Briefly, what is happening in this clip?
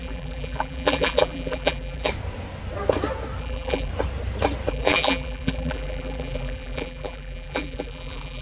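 Small steel spanner clinking and clicking against the new fuel tap's nut under a rotary tiller's fuel tank as it is tightened: a scattering of sharp metal clicks.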